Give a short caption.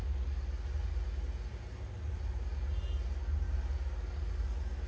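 Gas stove burner running on a medium-high flame, a steady low rumble with a hiss above it, under a pan of milk gravy that is starting to boil.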